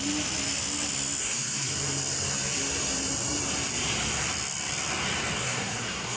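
Street ambience dominated by the steady drone of motor traffic, with a faint low engine hum and a high hiss, and a brief knock near the end.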